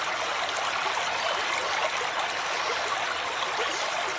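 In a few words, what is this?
river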